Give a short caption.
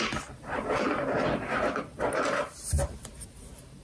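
Felt-tip brush markers being handled: rustling and sharp clicks of pens and caps as markers are swapped and one is uncapped.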